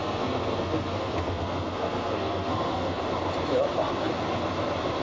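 Passenger train running steadily, heard from inside the carriage: an even noise of wheels on rails over a low hum.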